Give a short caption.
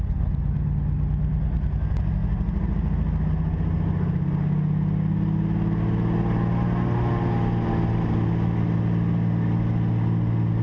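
The DHC-2 Beaver's Pratt & Whitney R-985 nine-cylinder radial engine and propeller running, heard from inside the cabin.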